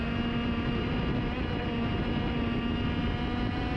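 Racing kart engine held flat out at high, nearly steady revs, heard from onboard the kart, its pitch dipping slightly about a second in and coming back up.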